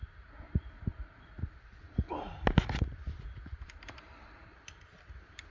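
Irregular low thumps of footsteps, with a few sharp clacks about two and a half seconds in.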